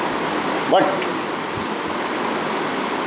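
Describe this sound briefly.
Steady background hiss of room noise.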